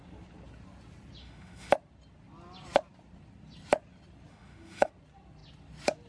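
A cleaver chopping a green tomato on a wooden chopping board: five sharp knocks of the blade on the board, about one a second.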